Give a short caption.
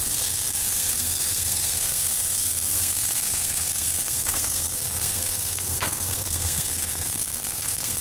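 Pork filet mignon medallions sizzling in a hot frying pan with a steady frying hiss.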